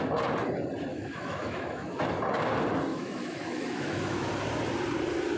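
Coach bus rolling off a ferry's steel loading ramp, with two loud clattering bursts about half a second in and about two and a half seconds in, over a steady vehicle noise.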